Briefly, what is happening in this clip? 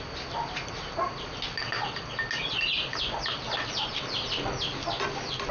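Light clinks and taps of a glass jar and a spatula against a frying pan as ingredients go in and are stirred.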